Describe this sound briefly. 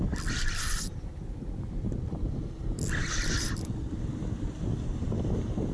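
A boat's engine running steadily at speed.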